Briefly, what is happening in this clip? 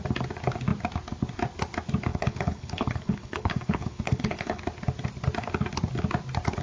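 Typing on a Happy Hacking Keyboard Professional whose 45 g Topre switches are lubricated with Krytox 103.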